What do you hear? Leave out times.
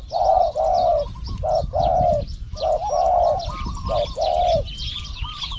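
Spotted doves cooing in long runs of quick, repeated notes broken by short pauses.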